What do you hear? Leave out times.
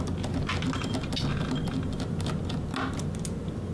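Small screwdriver backing out the metal hinge screws of a laptop's chassis: scattered light clicks and ticks of the bit, screws and hands on the case.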